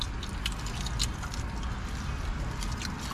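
Scattered small crinkles and clicks of aluminium foil being handled and of chewing on a sandwich, over a steady low rumble in a car's cabin.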